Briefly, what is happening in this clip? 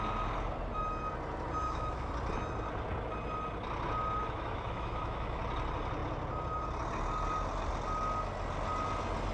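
Semi-truck's diesel engine running at low speed while the rig manoeuvres.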